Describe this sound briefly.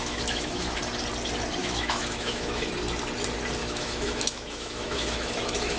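Water running and trickling in an aquaponic grow bed, with scattered small drips and ticks over a steady faint hum.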